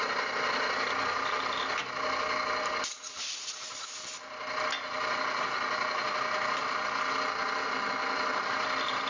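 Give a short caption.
Drill press running as a twist bit cuts into a thick block of 1060 carbon steel, peeling off long curls of swarf: a steady machine hum over a continuous cutting noise.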